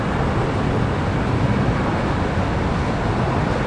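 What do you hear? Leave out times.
Airbus A319's CFM56 jet engines running loud, a roar with a faint high fan whine that swells and eases in waves.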